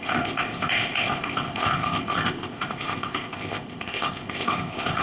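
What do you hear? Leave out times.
Small metal parts and tools clinking and scraping against each other in quick, irregular strokes, with a ringing metallic note.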